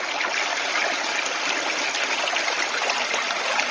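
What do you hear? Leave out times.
Small mountain creek spilling in two little cascades over mossy rocks into a shallow pool: a steady splashing, babbling rush of water, light and without deep rumble.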